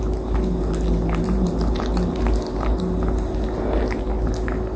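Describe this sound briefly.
Maltese dog gnawing a stick chew treat held in its paws, making soft, irregular crunching clicks.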